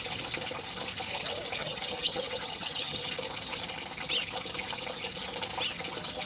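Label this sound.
house sparrow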